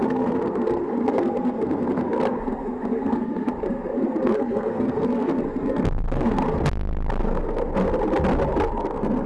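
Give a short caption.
Underwater pool sound picked up by a submerged camera: a loud, steady, muffled hum with bubbling and scattered clicks as swimmers stroke past the lens.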